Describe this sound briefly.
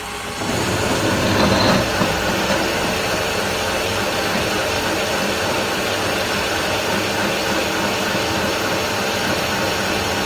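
Bosch bench drill press running steadily while drilling a metal plate.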